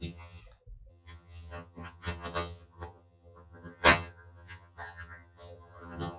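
Hands handling and opening a cardboard Bowman Chrome hobby box: a run of small taps, scrapes and crackles, with one sharper, louder click about three and a half seconds in.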